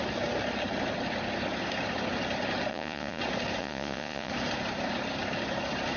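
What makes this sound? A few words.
engine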